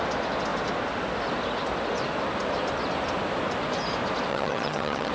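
Steady rushing noise of the Guadiana River in flood, its fast brown water running high along the bank.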